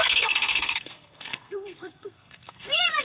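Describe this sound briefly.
Young children shouting and squealing at play, with a few sharp high shrieks.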